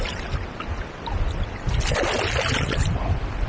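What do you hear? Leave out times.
Water splashing and trickling beside a kayak in three short spells.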